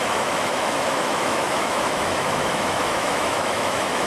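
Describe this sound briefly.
Shallow water flowing steadily down a narrow concrete canal, an even rushing that does not change.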